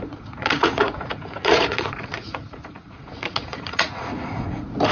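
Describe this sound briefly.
Light plastic clicks and taps of a yarn needle and stitches coming off the red plastic needles of an Addi circular knitting machine, in small irregular clusters.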